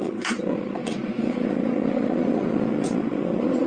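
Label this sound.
knife chopping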